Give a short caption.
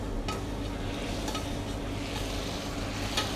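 A sauce of forest berries sizzling in a stainless steel saucepan on a gas burner while a spoon stirs it, with a steady hiss.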